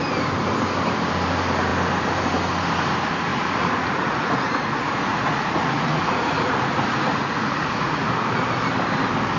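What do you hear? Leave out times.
Steady urban traffic noise, a continuous rumbling wash of passing vehicles.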